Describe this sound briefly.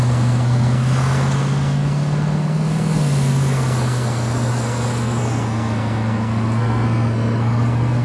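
Audi B7 S4's 4.2-litre V8 through a Milltek exhaust with resonator, picked up at the rear of the car, pulling at low revs.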